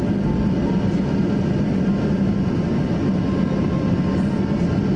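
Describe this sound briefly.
Cabin noise inside a Boeing 737-800 taxiing: the steady hum of its CFM56-7B engines and air system, with faint steady whining tones above.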